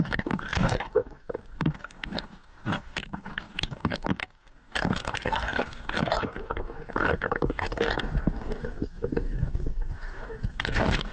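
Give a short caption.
Sea water sloshing and gurgling around a GoPro camera that dips in and out of the surface, with irregular splashes and bubbling throughout.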